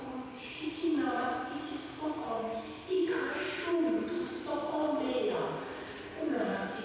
Venedig, Italien - Venice Biennale - Israelian Pavillion
At the Venice Biennale 2022 inside the Israelian Pavillion - the sound of the sound installation "The Queendome" by Ilit Azoulay. The artist casts off the restrictions of national and male representations and opens pathways into an interconnected Middle East. The Queendom, reigned by art, seems to have risen out of a total system crash. It is a rhizomatic realm, where stories coalesce.
international ambiences
soundscapes and art enviroments
Veneto, Italia, July 2022